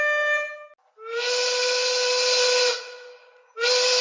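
A canned air horn blast cuts off about a second in. Then a steam locomotive whistle blows twice, each a steady single-pitched tone over heavy steam hiss, the second blast starting near the end.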